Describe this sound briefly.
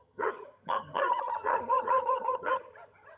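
Dog barking over and over, sometimes single barks and sometimes runs of quick barks.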